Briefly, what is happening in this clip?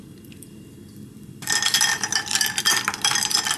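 Ice cubes clinking in a glass: a few clicks as the juice bottle is opened and the pour begins over the ice.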